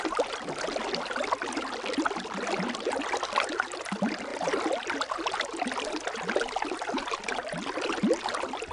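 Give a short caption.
Gentle lake waves: a steady wash of water with many small splashes and trickles.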